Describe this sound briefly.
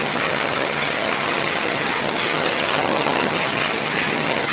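Water jet from a robotic wash arm's nozzle spraying onto an F-16's skin.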